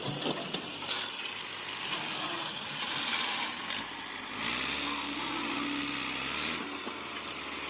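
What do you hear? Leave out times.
Massey Ferguson 385 tractor's four-cylinder diesel engine running under load.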